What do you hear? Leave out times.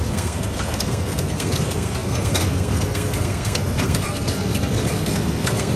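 Chain-driven popcorn cannon turning.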